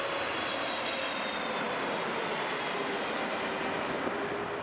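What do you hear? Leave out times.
Boeing 777-300ER's twin GE90-115B turbofans passing low overhead on final approach, gear down.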